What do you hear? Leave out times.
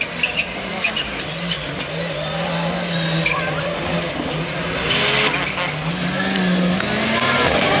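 Rallycross Supercars racing past at full throttle, their engine notes stepping up and dropping with each gear change.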